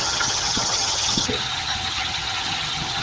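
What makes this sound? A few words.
frying food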